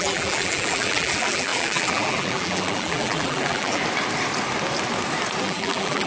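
Steady hiss of rain and traffic on a wet city street, with scattered light ticks.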